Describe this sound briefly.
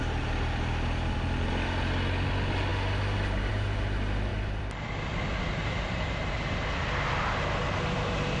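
Triumph Tiger Explorer 1200 motorcycle's three-cylinder engine running on the road, heard from on board with road and wind noise.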